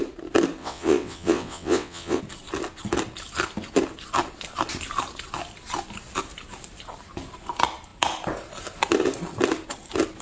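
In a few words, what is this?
ice chewing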